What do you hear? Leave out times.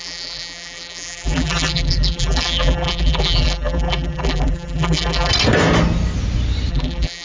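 Small plastic and metal parts clicking and rattling as a miniature cultivator is pinned onto a toy tractor's spring-loaded hitch.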